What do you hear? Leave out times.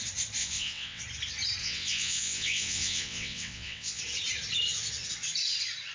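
A flock of budgerigars chattering and chirping continuously, a dense, unbroken warbling chatter, with a few handling knocks and rubs against the clay nest pots.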